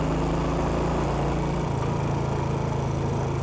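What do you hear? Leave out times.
Royal Enfield Classic 500's single-cylinder engine running under way. The engine note shifts up and down in pitch several times as the throttle changes.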